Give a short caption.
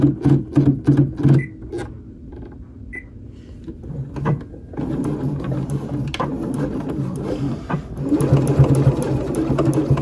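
Domestic electric sewing machine top stitching a zipper tab: a few slow, separate stitches, a short pause.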